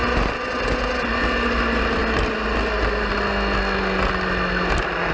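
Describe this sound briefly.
Car engine accelerating hard.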